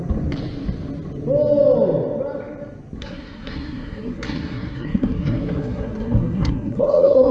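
Longsword sparring in a large hall: sharp knocks of steel training swords and footsteps on the wooden floor during the exchange, between two loud shouted calls about a second in and near the end. The second call comes as the referee stops the bout.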